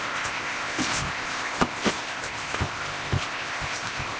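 Light knocks and taps of cardboard firework tubes being handled and pushed into place in a cardboard box, scattered a few times over a steady background hiss.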